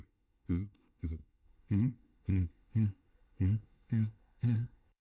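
A person doing a monster voice: about ten short, low grunts in a steady rhythm, roughly two a second, each one dropping in pitch.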